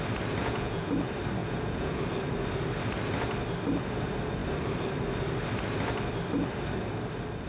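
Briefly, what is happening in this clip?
Slat-belt treadmill running.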